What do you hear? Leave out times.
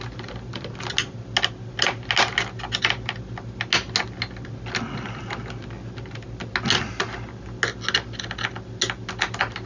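Irregular clicks and taps of small plastic parts and tools being handled while an RC model jet's landing gear and parts are fitted back together, over a steady low hum.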